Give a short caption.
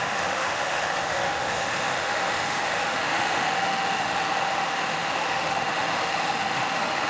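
Bandit wood chipper running at a steady speed with no wood going through: its engine and spinning cutter make a continuous mechanical hum.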